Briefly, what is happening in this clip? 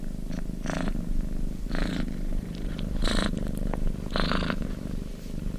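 Domestic cat purring steadily.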